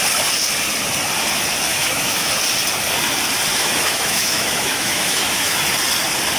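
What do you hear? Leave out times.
Muddy floodwater rushing across a road and over a bank in a strong current: a steady, unbroken rush of water.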